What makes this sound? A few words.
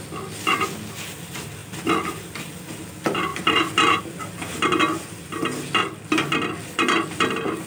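spatula stirring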